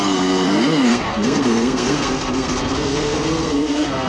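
Single-cylinder Honda CR250 two-stroke motocross bike engine revving under riding. Its pitch rises to a peak about half a second in, drops, then holds fairly level with small rises and falls as the throttle is worked.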